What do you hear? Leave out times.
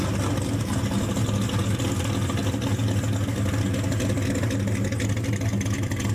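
Engine of a hot-rodded 1969 Chevrolet Camaro, its intake sticking up through the hood, running loud and steady at low revs as the car rolls slowly past.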